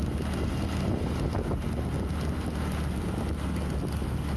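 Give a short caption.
Wind buffeting the microphone of a moving motorcycle, over a steady low rumble of engine and road. There is no pause.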